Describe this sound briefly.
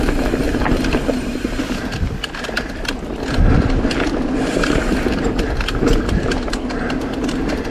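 Mountain bike ridden fast down a dirt singletrack: a steady rush of tyres over dirt and leaves, with frequent rattles and knocks from the bike over bumps and a few harder jolts.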